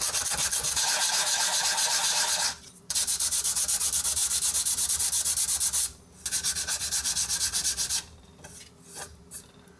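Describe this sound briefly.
Sandpaper being rubbed by hand along a steel knife blade in rapid back-and-forth strokes.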